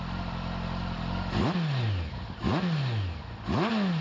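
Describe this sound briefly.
Campagna T-Rex 14R's Kawasaki ZX-14R inline-four idling through Jardine RT5 slip-on exhausts.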